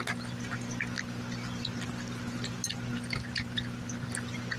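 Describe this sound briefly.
A cat chewing dry kibble from a glass saucer.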